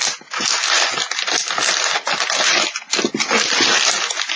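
Plastic packaging crinkling in irregular bursts as trading cards are handled and sorted.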